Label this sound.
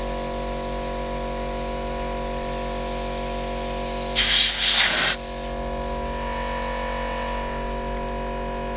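air blow gun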